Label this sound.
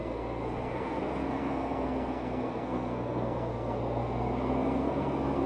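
truck engine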